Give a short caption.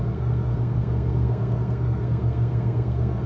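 A fan running steadily: a low, even hum with a hiss over it.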